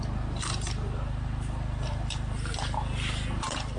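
A few short, light clicks and knocks over a steady low hum, as the prone shooter settles on the rifle; no shot is fired.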